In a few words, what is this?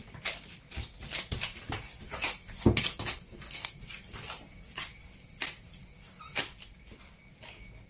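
dough kneading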